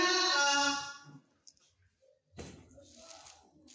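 A woman's singing voice through a microphone and PA, holding notes, dies away about a second in. A pause follows, broken by a faint knock near the middle.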